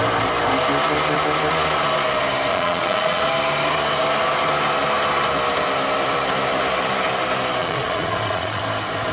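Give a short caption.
Mercury outboard engine running with its cowling off, its revs rising and falling in several long swells as the Keihin carburettor is being adjusted.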